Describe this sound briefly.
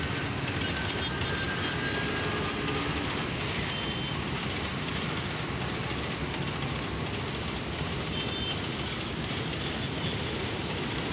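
Steady rumble of a goods train of loaded coal wagons rolling past, mixed with road traffic.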